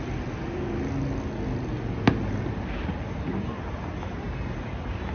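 Distant fireworks popping over a steady low rumble of the city, with one sharp bang about two seconds in.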